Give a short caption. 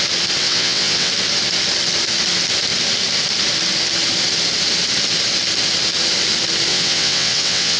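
N scale model freight train running on its track: a steady hiss from dozens of small freight-car wheels rolling on the rails, with a faint motor hum that comes and goes.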